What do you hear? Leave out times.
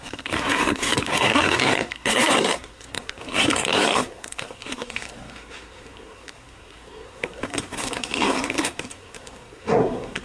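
A cat shifting and rubbing against plastic air-pillow packing and the cardboard box: irregular spells of crinkling, rustling and scraping with quieter gaps between.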